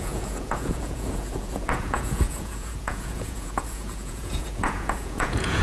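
Chalk writing on a blackboard: irregular sharp taps and short scratches as letters are written.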